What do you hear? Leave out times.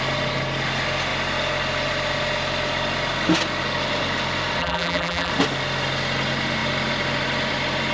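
A vehicle engine running steadily at low speed, its pitch shifting up or down a few times as the speed changes, with scattered short knocks.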